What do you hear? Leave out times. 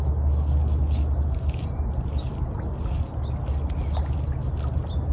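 Water dripping and trickling as a wet magnet-fishing rope is hauled up out of a lake, over a steady low wind rumble on the microphone.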